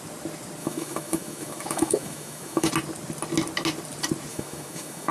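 Hard plastic K'NEX rods and connectors clicking and snapping together as they are handled and pressed into place. It comes as a scatter of short, sharp clicks, the loudest bunched in the middle, with one more near the end.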